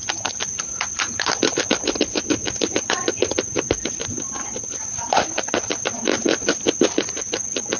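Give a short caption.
Half-roasted grey clay chunks crushed between the fingers, giving quick sharp crisp crunches in three bouts with short pauses between. A faint steady high-pitched whine sits underneath.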